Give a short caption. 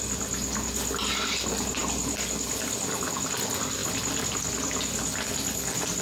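Chicken curry simmering in a wok, a steady soft bubbling noise.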